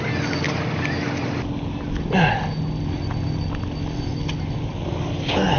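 A steady low engine hum with two brief swishes, one about two seconds in and one near the end.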